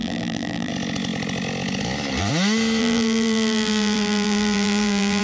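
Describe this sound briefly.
Stihl MS462 two-stroke chainsaw running and cutting white pine.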